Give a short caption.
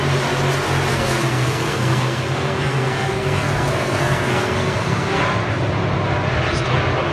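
Engines of dirt-track modified race cars running as the cars circle the track, a steady, unbroken engine sound.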